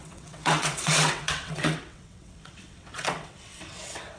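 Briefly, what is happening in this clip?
Plastic blister and cardboard card of a die-cast toy car package crackling and clicking as it is pulled open by hand.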